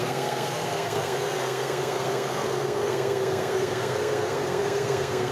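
A field of Sport Modified dirt-track race cars running together at speed, their engines blending into a steady, loud drone whose pitch wavers slightly.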